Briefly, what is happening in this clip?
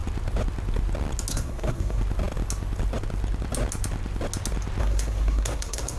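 Sealey SM27 mini metal lathe taking a light cut: scattered clusters of small, sharp clicks over a low steady hum.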